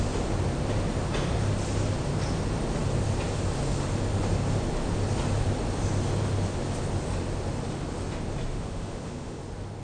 Montreal: Gare Centrale (train departure) - Gare Centrale (train departure)
equipment used: AT825 to Marantz PMD671
Train leaving recording from platform